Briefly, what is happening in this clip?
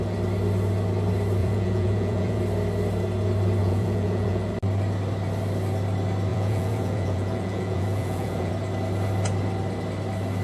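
Flour pouring from a sack into a dough mixer bowl.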